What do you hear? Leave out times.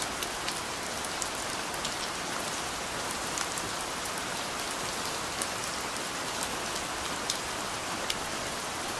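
Steady rain falling.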